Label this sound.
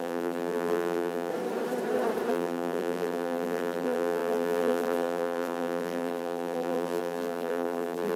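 bee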